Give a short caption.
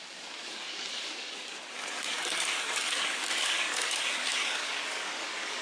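N-scale model trains running on the layout, among them a BLS Re 485 model locomotive hauling container wagons: a steady rolling hiss of small wheels on the rails with a faint motor hum.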